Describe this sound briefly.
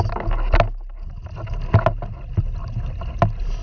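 Scuba diver breathing through a regulator underwater.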